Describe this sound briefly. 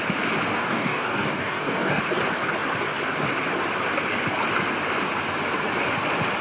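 Steady rush of water along the hulls of an Astus 20.2 trimaran under sail, with wind in the background.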